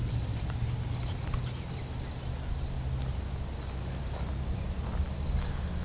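Soft footsteps of someone walking across a yard, over a steady low rumble on the microphone.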